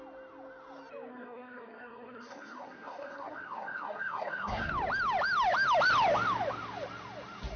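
Emergency-vehicle siren in a fast yelp, its pitch rising and falling about three times a second. It grows louder to a peak about five to six seconds in, then fades away. A low rumble sits under its loudest part.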